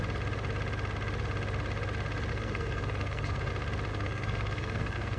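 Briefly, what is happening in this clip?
Steady, unchanging hum and hiss with no events: the background noise of transferring a silent Standard 8 home movie, with no sound of the racing cars.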